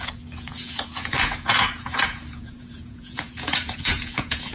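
A deck of oracle cards being shuffled by hand: an irregular run of crisp clicks and flaps as the cards slide and strike one another, with a quieter stretch in the middle.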